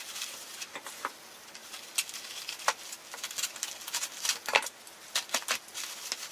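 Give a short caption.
Plastic bubble wrap crinkling and rustling as it is slit open and pulled off by hand, with many scattered sharp crackles and clicks. The handling turns into a steadier rustle later on.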